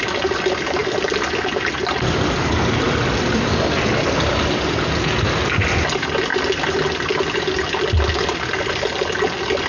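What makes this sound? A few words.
water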